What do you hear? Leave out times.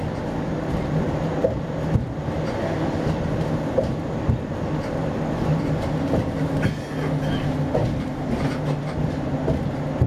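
A city bus running across a bridge, heard from inside the cabin: a steady engine and road drone with a continuous low hum, broken by scattered sharp knocks and rattles.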